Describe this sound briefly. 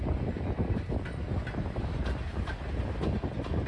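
Freight cars of a CPKC mixed freight train rolling past: a steady rumble of wheels on rail with many short clicks as the wheels pass over the rail joints.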